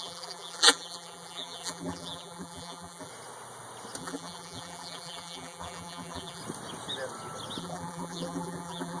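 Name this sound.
bee swarm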